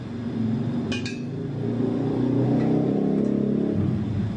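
A metal utensil clinks once against an aluminium steamer tray about half a second in, as a steamed chicken breast is lifted out. Under it, the pot on the stove gives a low rumble that swells in the middle and eases off near the end.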